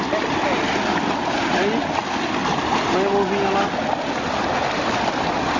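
Hot tub jets churning the water, a loud, steady rushing and bubbling.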